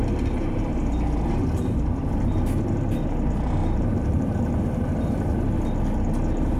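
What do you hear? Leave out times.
Volvo D7C six-cylinder diesel of a Volvo B7TL bus running, heard from inside the lower deck.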